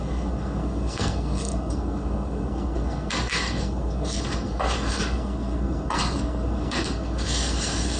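Sourdough dough being handled on a kitchen counter: a handful of light knocks and short scrapes, one firmer knock about three and a half seconds in, and a longer soft scrape near the end.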